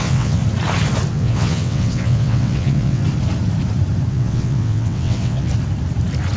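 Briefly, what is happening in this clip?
Wind buffeting the microphone as a steady low rumble, with scattered crackles and rustles throughout.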